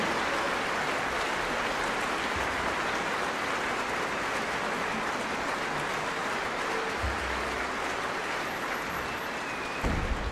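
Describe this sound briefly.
A large audience applauding steadily.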